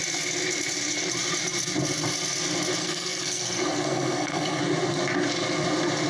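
Metal shopping cart rattling steadily as it is pushed over pavement, with a couple of sharp knocks from the cart jolting.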